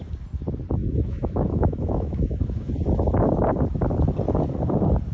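Wind buffeting the phone's microphone in irregular low rumbling gusts, loudest about three seconds in.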